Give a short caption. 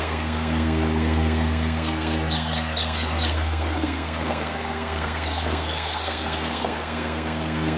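A small creek trickling and splashing over rocks, with birds calling over it.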